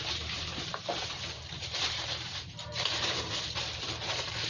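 Aluminium foil crinkling and rustling as hands press and crimp it over the rim of a biryani pot to seal it for dum cooking, with a low steady hum underneath.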